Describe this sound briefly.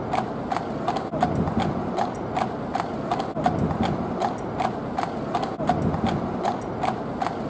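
Horse hooves clip-clopping on a paved road as a horse-drawn carriage passes, a steady rhythm of hoof strikes over a low rumble.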